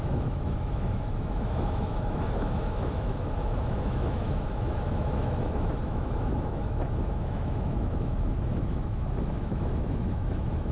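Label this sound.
ocean surf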